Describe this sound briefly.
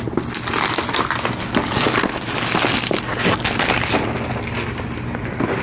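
Hands opening a cardboard retail box.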